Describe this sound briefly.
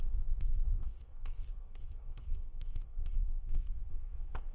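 Kitchen knife being sharpened on a sharpening steel.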